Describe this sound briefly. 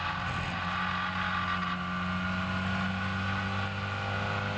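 A Caterham Seven race car's engine at full throttle, heard from the open cockpit.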